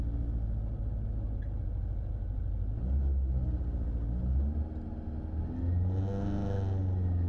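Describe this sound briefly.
Peugeot 106 Rallye's four-cylinder engine running at low revs, heard from inside the cabin.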